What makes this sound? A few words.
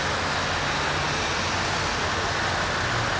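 truck engine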